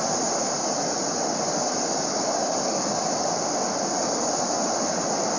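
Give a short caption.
Steady, even wash of distant surf breaking on a rocky shore, mixed with wind, under a constant high hiss; no single wave stands out.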